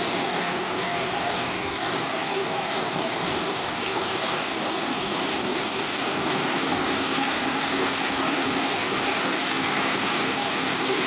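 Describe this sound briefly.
Richpeace multi-head computerized quilting machine running steadily, its row of needle heads stitching through a layered quilt.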